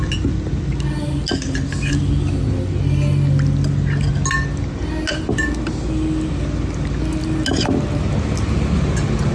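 Metal ladle clinking against a ceramic soup bowl as the soup is stirred and scooped: several sharp, ringing clinks a second or more apart, two close together about seven and a half seconds in, over a steady low hum.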